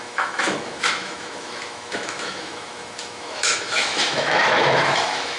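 Small clicks and taps of hand work on a molded model-aircraft part, with a sharp click about three and a half seconds in followed by a short rasping scrape.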